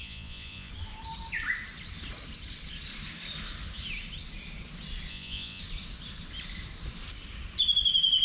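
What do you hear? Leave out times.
Outdoor ambience with small birds chirping, a few faint clicks and one sharp knock.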